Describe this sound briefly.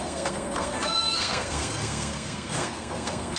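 Railway track tamping machine at work: its hydraulic drive runs loudly under a steady high whine.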